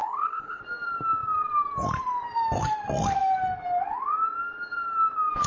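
A wailing siren: each cycle rises quickly and then falls slowly over about four seconds, heard twice. Three dull thumps come between about one and a half and three seconds in, and louder sharp hits start near the end.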